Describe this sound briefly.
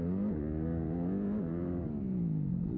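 Yamaha motocross bike's engine being ridden hard.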